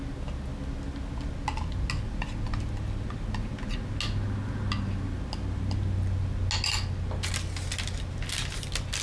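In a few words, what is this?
spoon and bowl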